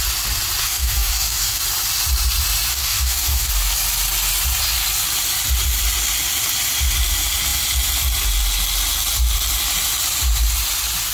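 Oyster-mushroom and meatball satay skewers sizzling on a hot electric grill plate: a steady high hiss, with irregular low thumps underneath.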